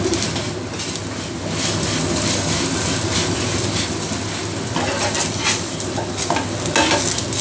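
Oil sizzling under an aloo paratha in a frying pan, with a metal slotted turner scraping and tapping against the pan as the paratha is lifted and flipped. There are a few sharp clicks in the second half, the loudest a little before the end.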